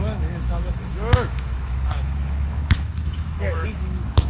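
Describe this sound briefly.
A volleyball being struck by players' hands and forearms during a sand-court rally.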